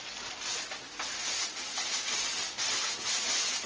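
Handling noise: something rubbing and scratching right against the phone's microphone in a run of quick, uneven strokes.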